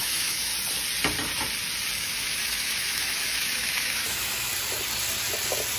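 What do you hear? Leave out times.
Chopped carrots, onions, tomatoes and whole habanero peppers sizzling in hot oil in a frying pan, a steady frying hiss.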